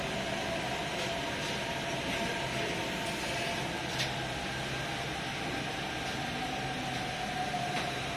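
Delhi Metro train running through an elevated station, heard from inside the carriage: a steady rumble of wheels and motors with a faint steady whine, and a single click about four seconds in.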